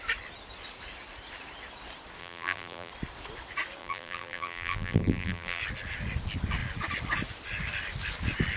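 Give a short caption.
Mallard ducks and their ducklings calling, a near-continuous chatter of quacks and peeps.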